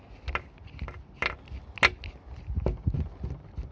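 Everbeam E8 flashlight being handled as the battery is put in and the tail cap screwed back on: a series of sharp clicks and knocks, the loudest about two seconds in, with some low rumbling from handling.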